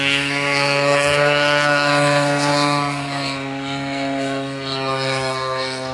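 33cc gas engine of an Ultra Stik RC model airplane droning in flight. It swells and then fades as the plane passes, its pitch rising slightly and then falling, and it cuts off abruptly at the very end.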